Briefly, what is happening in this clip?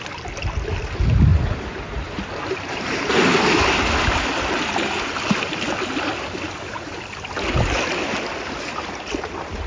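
Seawater washing and trickling among rocks in a tide pool.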